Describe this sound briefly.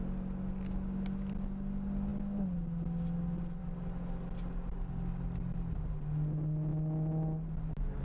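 Supercharged BMW M3 engine and exhaust heard from inside the cabin while driving: the engine note climbs under acceleration and falls back at each gear change, several times, and holds steady in between.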